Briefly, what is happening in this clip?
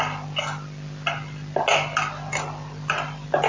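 Semolina dough being kneaded by hand with sour buttermilk in a steel bowl.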